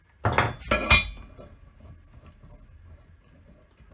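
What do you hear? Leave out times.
Metal concho dies clinking and knocking against each other and the anvil as they are handled and taken apart.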